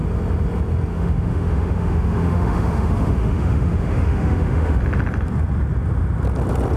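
Steady wind rush and road noise from riding along on a Yamaha Soul GT 125 automatic scooter, its single-cylinder engine running at cruising speed underneath.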